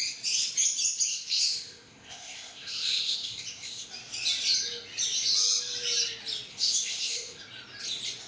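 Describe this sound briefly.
Downy parrot chick making raspy, hissing begging calls in quick repeated bouts.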